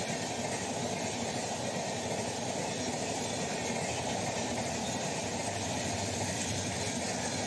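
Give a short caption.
WAP-7 electric locomotive hauling an LHB passenger rake passing at speed.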